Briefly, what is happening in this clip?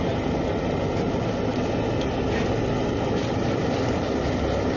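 Metal spatula scraping and clanking against a steel wok as egg and rice sizzle over a gas burner, in many sharp strokes.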